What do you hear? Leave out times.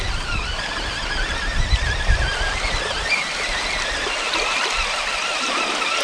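Water splashing and lapping at the shoreline as a hooked perch is played in close to the bank, with wind rumbling on the microphone.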